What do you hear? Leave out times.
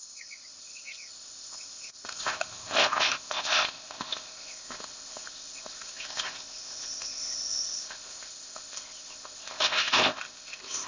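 Steady high buzzing of insects, broken by a few clusters of sharp wooden knocks and clatters from boards and poles being handled.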